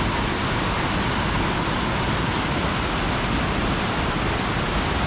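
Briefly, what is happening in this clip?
Whitewater river rapids rushing steadily through a narrow rock gorge, a loud, unbroken wash of water.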